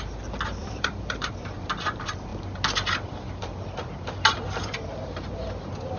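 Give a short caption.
Metal grooming comb drawn through a Bichon Frise's curly, brushed-out coat.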